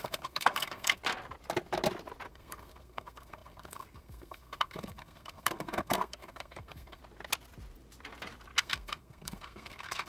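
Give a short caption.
Sped-up clicks, knocks and rustling of hands handling rack equipment and plugging power cords into a rack-mount power strip, coming in clusters.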